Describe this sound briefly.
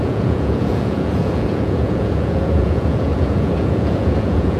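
Long subway-station escalator running as it carries the rider up: a steady low rumble with a faint hum.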